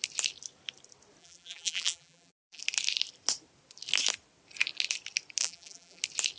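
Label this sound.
slime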